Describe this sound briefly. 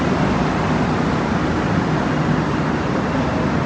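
Rubber-tyred Montreal Métro Azur trains in the station give a steady, noisy rumble.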